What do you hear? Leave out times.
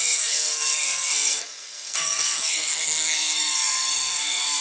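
Handheld angle grinder with an abrasive disc grinding steel: a loud, steady hiss over the motor's whine, the pitch wandering as the disc bites, broken by about seven brief dips where the disc comes off the work.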